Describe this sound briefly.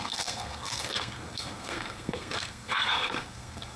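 Eating sounds of two people biting into and chewing crispy fried chicken wings: irregular crisp crunches and wet chewing.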